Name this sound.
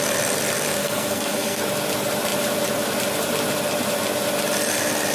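lathe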